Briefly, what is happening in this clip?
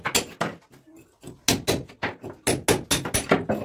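Hammer striking a steel chisel to cut a groove in a brick wall for electrical wiring conduit.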